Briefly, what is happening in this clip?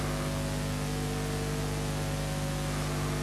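Steady electrical mains hum, a low buzz with a stack of steady overtones.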